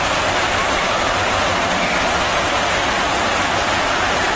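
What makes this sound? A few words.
straw rustling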